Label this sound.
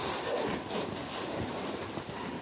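chicken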